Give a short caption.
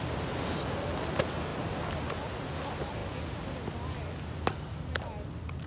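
Steady wash of small surf on a sandy beach, swelling a little mid-way, with several short sharp clicks scattered through it.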